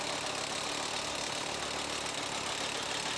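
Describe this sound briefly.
Diesel engines of a Liebherr hydraulic excavator and a Mercedes-Benz NG dump truck running steadily as the excavator loads the truck.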